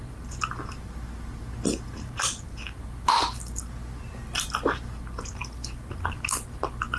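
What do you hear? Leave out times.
Bubble gum chewed close to the microphone: irregular wet smacks and clicks, with a few louder snaps.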